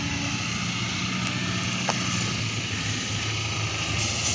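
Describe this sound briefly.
Heavy tipper dump truck's diesel engine running steadily under a broad hiss as the truck drives over a dirt haul road.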